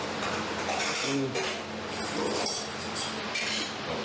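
Stainless steel plates and bowls clinking and clattering on a table during a meal, with a few ringing metallic clinks near the end.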